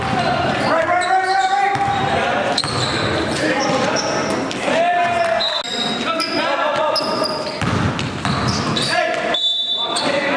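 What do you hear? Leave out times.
Men's voices calling out in a gymnasium, with a basketball bouncing on the court floor.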